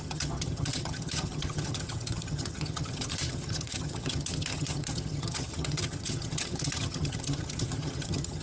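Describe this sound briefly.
Wood fire crackling.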